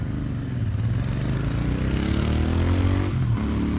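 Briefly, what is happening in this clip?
Royal Enfield 650 parallel-twin motorcycles accelerating along the road, the engine note rising in pitch again and again as the bikes pull through the gears. There are several separate runs, with abrupt breaks between them.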